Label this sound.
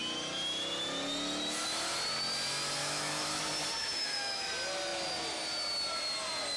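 car engine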